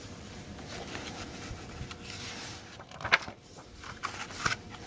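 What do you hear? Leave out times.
Rustling and scraping of a hardcover picture book being handled and its pages turned.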